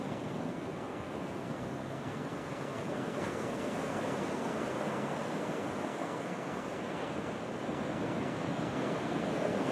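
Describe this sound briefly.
Heavy typhoon-swell surf breaking on the shore.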